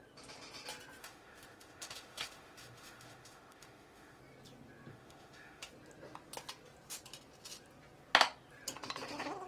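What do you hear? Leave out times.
Steel hand trowel scraping wet mortar and clinking against bricks and the stainless-steel washing-machine drum as bricks are set in mortar.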